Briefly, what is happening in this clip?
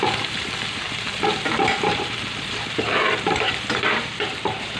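Sliced onions sizzling in hot oil in a kadai, with mustard seeds, cumin and dried red chillies, as they soften.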